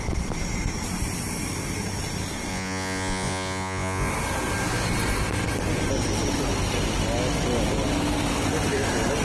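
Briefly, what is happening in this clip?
Indistinct murmured talk among a small gathered group over a steady low rumble.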